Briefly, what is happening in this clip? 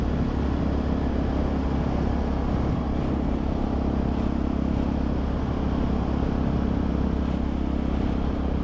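Motorcycle engine running steadily at cruising speed with heavy wind rush over the microphone. The engine note holds a constant pitch throughout.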